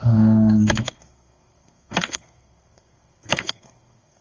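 Computer keyboard and mouse clicking in three short bursts of three or four sharp clicks, about a second and a half apart, while a MAC address is copied byte by byte into code. A man gives a brief steady hum near the start.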